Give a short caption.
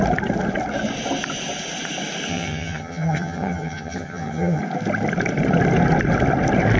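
Scuba diver's regulator breathing heard underwater.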